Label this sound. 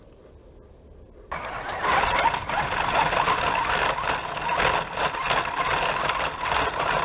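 R/C car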